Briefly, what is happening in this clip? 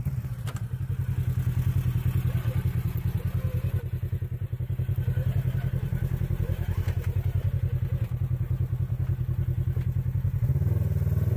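Polaris RZR XP 1000 side-by-side's twin-cylinder engine running loudly as the vehicle is driven over a rough dirt trail, rising several times as the throttle is opened.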